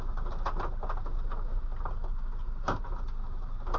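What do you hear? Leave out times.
A fishing boat's engine running with a steady low hum, under frequent sharp knocks and clatter as tuna and a multi-hook lure line are hauled over the gunwale and unhooked.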